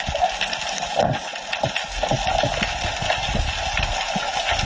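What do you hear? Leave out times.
Underwater sound heard through a camera's waterproof housing.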